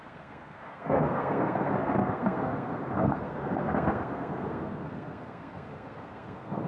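Thunder: a sudden loud crack about a second in, rolling on in several peaks and fading over the next few seconds, then a second roll of rumble near the end, over a steady background hiss.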